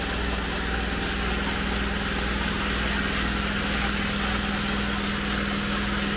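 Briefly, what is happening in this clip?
Vapor honing cabinet running, a steady motor hum under the hiss of its nozzle spraying a slurry of glass bead and water at an aluminium cylinder head.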